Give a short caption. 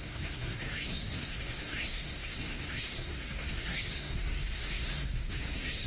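Outdoor insect ambience.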